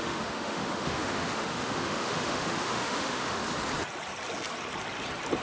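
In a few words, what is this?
river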